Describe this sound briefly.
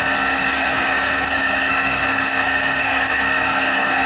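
Compressor nebulizer running, a steady motor hum with several fixed tones and no change in pitch or level.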